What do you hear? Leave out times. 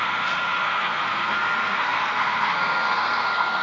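HO scale model trains running past on the layout: a steady whirr of electric motors and metal wheels on rail, with a steady high whine throughout.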